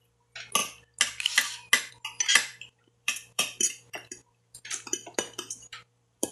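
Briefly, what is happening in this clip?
Metal spoon and fork clinking and scraping on a plate, in many short irregular clicks, with close-up chewing.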